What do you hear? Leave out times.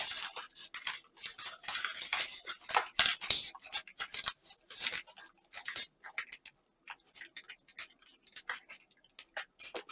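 Sheet of origami paper rustling and crinkling as it is folded and creased by hand, in irregular bursts with short pauses between them.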